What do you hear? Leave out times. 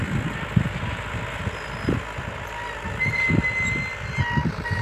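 Small crawler tractor's engine running steadily while it pulls a disc harrow across tilled soil, with irregular low gusts of wind rumbling on the microphone.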